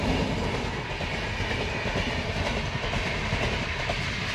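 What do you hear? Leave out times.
Indian Railways WDP-4D diesel locomotive, with a 16-cylinder EMD 710 two-stroke engine, approaching at speed with a low engine rumble.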